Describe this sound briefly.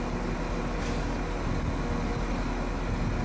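Irish Rail 22000 class diesel multiple unit's underfloor diesel engines running steadily at the platform before departure.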